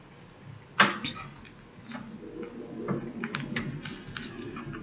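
Handling noise from hand-sewing hair onto a wig on a mannequin head: one sharp click about a second in, then a soft rustle with a run of light ticks.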